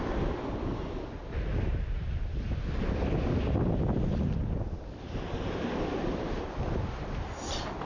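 Small waves breaking and washing up a sandy shore, with wind buffeting the microphone in low rumbles. A brief high hiss about seven seconds in.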